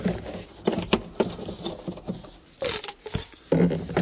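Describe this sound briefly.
Corrugated plastic accordion-style defrost duct tube being pushed and worked down through a car dash's defroster opening.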